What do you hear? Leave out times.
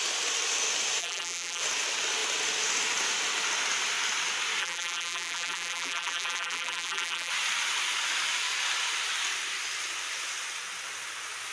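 N-gauge model trains running on the layout's track, making a steady whirring rush of wheels and motor.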